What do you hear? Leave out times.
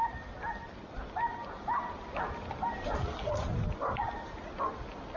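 Hunting dogs giving a string of short, yelping barks at irregular intervals, the cry of dogs working a wild boar's bed.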